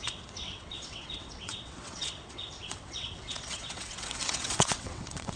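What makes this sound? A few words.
machete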